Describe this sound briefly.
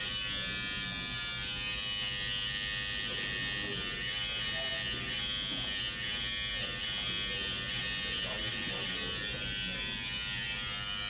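Electric hair clippers running with a steady buzz during a haircut.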